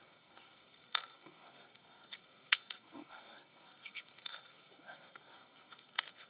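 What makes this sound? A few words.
hand tool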